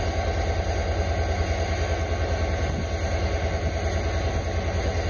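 WDM-3A diesel-electric locomotive's ALCO 16-cylinder diesel engine running steadily at low power, a deep, even throb with a fast regular pulse.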